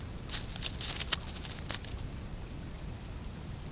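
Dry leaves and gravel rustling and crackling as fingers poke through the leaf litter. The crackles come in a short cluster during the first two seconds, over a steady background hiss.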